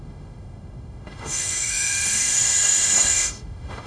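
A robot's motorised whine. It starts about one and a half seconds in, rises in pitch, holds steady for about two seconds, then cuts off.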